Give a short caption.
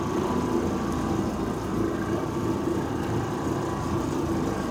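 Oreck Orbiter orbital floor machine running steadily, its motor humming as the pad scrubs carpet.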